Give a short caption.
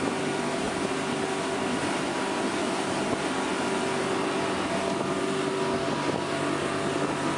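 Speedboat under way at speed: the engine's steady drone under the rush of water and spray from the wake.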